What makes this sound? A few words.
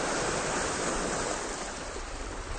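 ocean waves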